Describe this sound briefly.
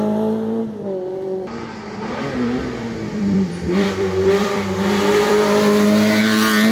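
Rally car engines revving hard through a tight bend. The engine note rises and falls with the throttle and gear changes.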